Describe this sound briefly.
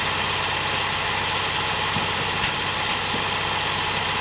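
Diesel farm tractor engine running, sped up and held steady for a long stretch while its hydraulic lift raises a trolley loaded with stones.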